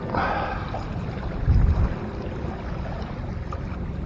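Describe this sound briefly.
Small waves washing steadily on a rocky lakeshore, with gusts of wind buffeting the microphone and a few short scraping sounds.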